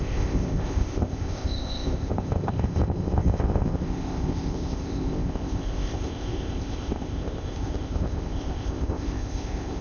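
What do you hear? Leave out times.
Steady low rumble of street traffic and motor vehicles, mixed with wind buffeting the microphone.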